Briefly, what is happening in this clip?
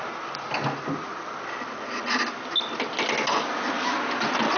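Irregular clicks, knocks and scraping as the side panel of a Yanmar tractor's engine cover is handled and fitted back into place by hand.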